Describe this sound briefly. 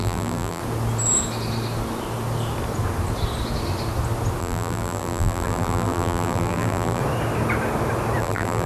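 Woodland ambience with birds calling.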